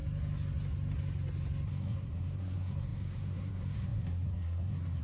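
Vehicle engine running steadily while driving slowly over a grassy field, a low even drone heard from inside the cab.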